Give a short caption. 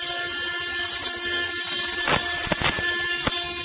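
Stone CNC router spindle running steadily with a high whine as its bit carves a stone column under a water spray, over a bright cutting hiss and scattered sharp ticks.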